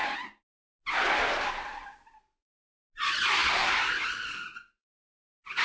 Screeching Tyres
A sequence of 16 tyre squeals that might be a useful accompaniment in a car chase scene. Each of the squeals is separated by some silence so should be easy to edit. All of the squeals go from right to left; just flip the channels if you need the opposite. If you need mono, mix the two channels together, there shouldn't be any phase cancellation issues.
These have actually been created by dragging a rubber hot water bottle over a tiled floor - this is an old Foley trick.
Recorded using a pair of Sennheiser MKH 8040s in XY configuration.
car-chase, screeching-tires, screeching-tyres, squealing, squealing-tyres, tires